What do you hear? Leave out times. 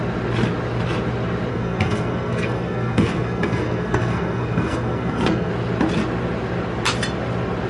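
Metal ice cream spatula scraping and tapping against the frozen steel plate of a rolled ice cream machine as the flattened ice cream sheet is smoothed out.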